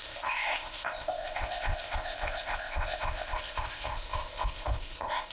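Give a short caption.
Kitchen knife rapidly chopping garlic cloves on a cutting board, a fast, even run of taps in three bursts with short pauses, over smoked bacon sizzling in a frying pan.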